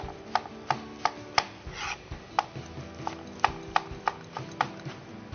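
Chef's knife dicing mango on a cutting board: sharp, even knife strikes on the board about three times a second, stopping shortly before the end.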